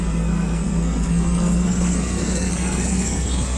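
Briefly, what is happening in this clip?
Engine and road noise of a moving vehicle heard from inside it: a loud, steady low rumble with a steady hum.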